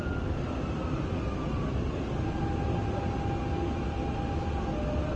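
Dubai Metro train heard from inside the passenger car: steady running rumble, with the electric motor whine stepping down in pitch as the train slows into a station.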